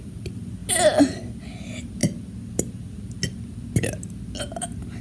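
A person burps once, about half a second in, the pitch dropping as it goes. A few faint short clicks follow.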